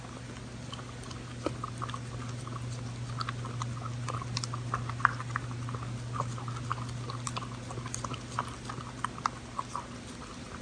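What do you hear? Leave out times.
A five-month-old Corgi puppy licking yogurt out of a small plastic cup: faint, quick tongue clicks and smacks against the cup, over a steady low hum.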